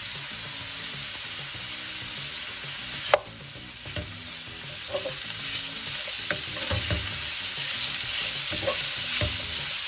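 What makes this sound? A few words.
frying vegetables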